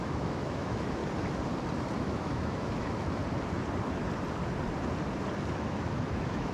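Fast river current rushing over a shallow, rocky riffle: a steady, even rush of water.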